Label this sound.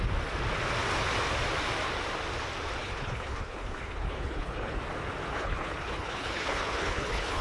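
sea waves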